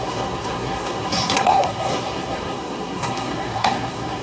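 Light clicks of a metal spoon against glass while spreading tomato sauce in a glass baking dish: a quick cluster of three or four about one and a half seconds in, and one more near the end.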